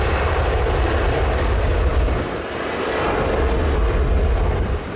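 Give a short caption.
Airbus A340-600's four Rolls-Royce Trent 500 turbofans at takeoff power.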